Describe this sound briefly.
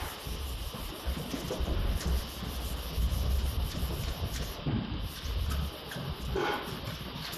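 Hand wet sanding of a primer-coated car bonnet: a sanding pad scrubbed back and forth over the panel in irregular strokes.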